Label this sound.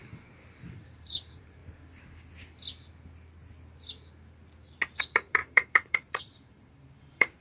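bird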